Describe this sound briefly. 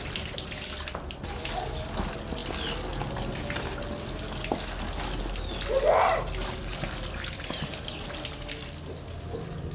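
Water running steadily from a hose and splashing over lemongrass and other spices as they are rubbed clean by hand in a colander and a woven bamboo basket.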